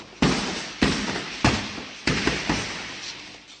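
Boxing gloves smacking into leather focus mitts in a quick run of sharp punches, about one every half second, each hit leaving a short echo. The hits thin out and stop shortly before the end.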